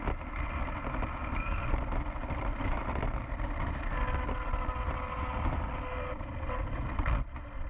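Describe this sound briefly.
Battery-electric RC car driving over asphalt, heard from a camera mounted on the car: motor whine over a steady road and wind rumble.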